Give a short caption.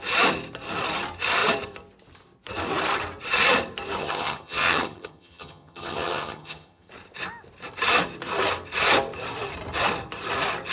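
Handsaw cutting through a round wooden handle held in a vise.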